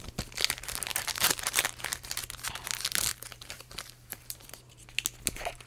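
Foil Magic: The Gathering booster pack wrapper being torn open and crinkled in the hands: a run of irregular crackles and rips.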